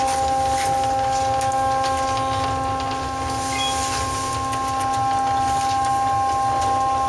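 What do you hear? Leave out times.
The Montreal Tower's inclined tram cabin climbing: a steady electric whine of several pitches over a low rumble, with a few faint clicks.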